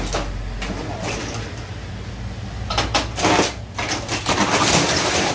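Steel roll-up shop shutter rolling up and down, its slats rattling and clattering, loudest in two spells in the second half. It runs freely through its full travel after its torn bracket was welded and its springs rewound.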